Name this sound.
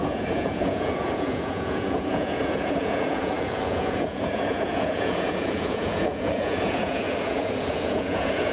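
train horn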